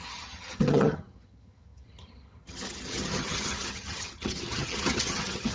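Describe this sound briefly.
A printer's packaging being handled during unboxing: cardboard box flaps, styrofoam packing blocks and plastic wrap, in several spells of handling noise separated by short pauses, with a few sharper knocks.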